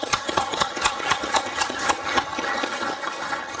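Applause from the audience and panel: many hands clapping in a dense, steady patter.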